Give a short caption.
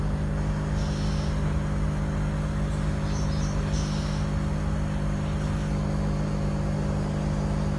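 Steady low hum, unchanging throughout, with a few brief faint high chirps now and then.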